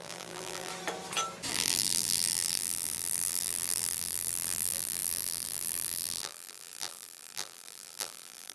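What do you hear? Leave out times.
Heavy hammer blows on a steel trailer axle, coming irregularly in clusters, each strike ringing briefly.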